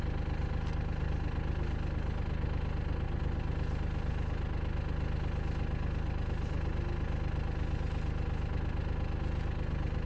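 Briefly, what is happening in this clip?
Kubota tractor's diesel engine idling steadily, with the rotary tiller stopped.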